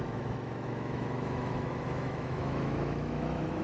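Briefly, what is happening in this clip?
Yamaha MT-07's 689 cc parallel-twin engine running under load as the bike rides a twisting road, its revs climbing and dropping again and again through the bends. Wind rushes over the microphone throughout.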